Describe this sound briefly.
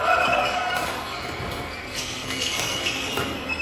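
Badminton rally in a large indoor hall: several sharp racket hits on the shuttlecock, echoing off the hall.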